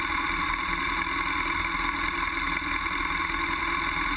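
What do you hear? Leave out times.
BMW F800GS motorcycle's parallel-twin engine running at steady revs while the bike rolls down a grassy, gravelly trail, with no rise or fall in pitch.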